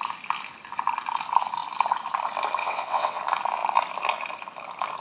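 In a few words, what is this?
water pouring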